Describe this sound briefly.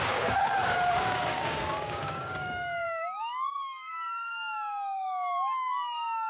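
A car crash.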